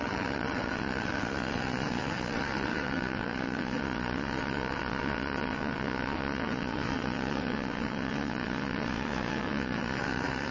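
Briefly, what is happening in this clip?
Snowmobile engine running as it is ridden over snow, heard from the rider's seat.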